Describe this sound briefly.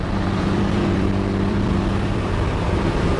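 Cars driving at freeway speed heard from inside a car's cabin: steady road and wind noise with engine notes that hold and shift in pitch as the cars accelerate and cruise.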